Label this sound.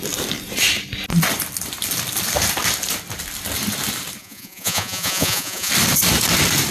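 plastic wrap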